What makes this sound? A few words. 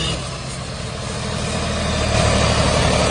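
tractor engine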